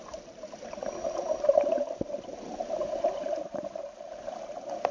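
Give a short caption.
Muffled underwater water noise picked up by a submerged camera.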